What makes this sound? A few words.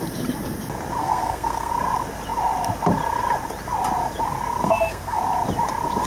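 animal call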